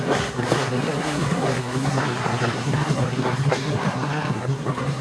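Vintage open-top tram running along street track: a steady low hum with the rumble and irregular clatter of steel wheels on the rails.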